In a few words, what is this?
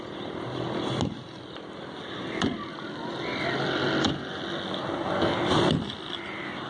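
digging tool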